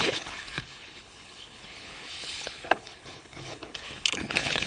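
Soft rustling of bedding and small clicks and knocks from a person shifting and handling things while lying in a car, in irregular swells rather than a steady sound.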